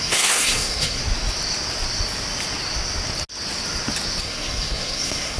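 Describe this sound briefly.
Insects buzzing steadily in a high, even drone.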